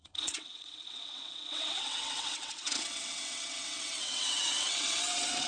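DeWalt XR cordless drill running a bit through the Jeep's sheet-steel body panel, enlarging the hole of a drilled-out broken fastener. A steady motor whine that starts and stops briefly at first, then runs on and dips in pitch about two and a half seconds in.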